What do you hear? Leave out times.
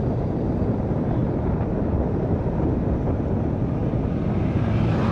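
Steady rush of wind and road noise from a moving vehicle, its engine running underneath.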